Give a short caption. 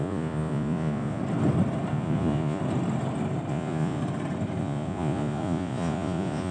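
Tractor engine running steadily under load, driving a soil loader as its conveyor throws earth into a trolley.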